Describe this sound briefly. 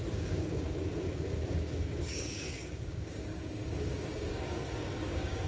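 Freight train of autorack cars rolling past: a steady low rumble and rattle of steel wheels on the rails.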